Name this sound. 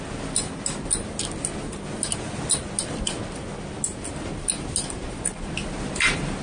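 spanner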